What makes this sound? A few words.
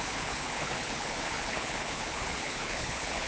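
rain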